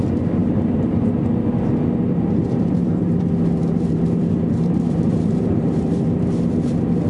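Steady jet-engine and airflow drone heard inside the cabin of a Boeing 737 on its landing approach, with a constant hum. A second, lower hum comes in about two and a half seconds in.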